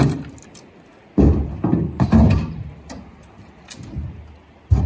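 A few dull thumps and knocks, the loudest about two seconds in, with some lighter clicks between.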